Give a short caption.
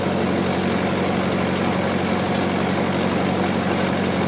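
Generator engine running at a steady, constant speed, an even hum that does not rise or fall.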